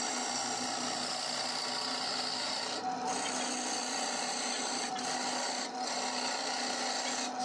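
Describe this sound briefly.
Wood lathe running while a turning tool cuts a spinning blank glued up from small firewood pieces: a steady rough cutting noise over the lathe motor's hum, dropping away briefly several times.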